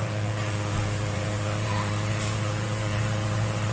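Kitchen exhaust fan running with a steady low hum and several fainter steady tones above it.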